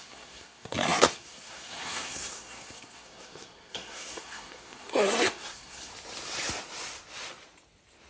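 Zipper on a nylon down puffer jacket, pulled in two short strokes about a second in and again about five seconds in, with the shell fabric rustling faintly in between.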